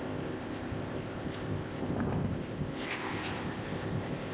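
Fishing boat's engine and deck machinery running with a steady hum under the rush of sea water churning alongside the hull, and wind on the microphone. A brief brighter splash of noise about three seconds in.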